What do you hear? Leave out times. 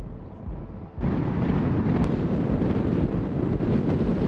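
Wind buffeting the microphone of a car-mounted camera, mixed with road and car noise, as the car drives along.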